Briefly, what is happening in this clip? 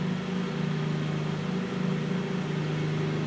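Darley STH-10 dual-tone mechanical outdoor warning siren sounding a steady alert tone. It holds a low pitch with a slight waver.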